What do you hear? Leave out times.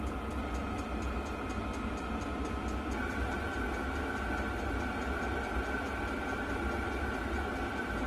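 Chinese diesel night heater running: a steady low combustion rumble under the whine of its blower fan, with the fuel pump ticking.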